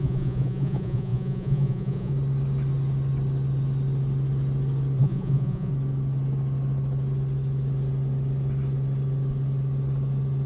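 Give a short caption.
Robinson R44 Raven II helicopter in level flight, heard from inside the cabin: a loud, steady drone of engine and rotors, dominated by one strong low hum that does not change.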